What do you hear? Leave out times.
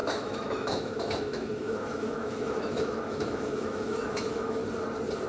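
Steady rushing hum of a commercial gas wok range and its overhead exhaust hood running, with a metal ladle clattering and scraping against a steel wok as food is stir-fried.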